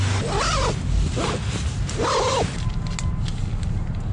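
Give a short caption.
A zipper being pulled in about four short strokes, each a rasp that sweeps up and down in pitch.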